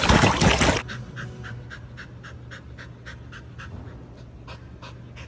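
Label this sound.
water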